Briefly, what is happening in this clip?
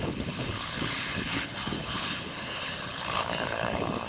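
Electric GAUI X7 RC helicopter in flight.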